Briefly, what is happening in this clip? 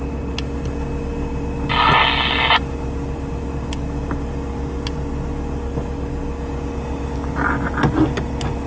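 Car engine idling steadily, heard from inside the cabin as a low hum.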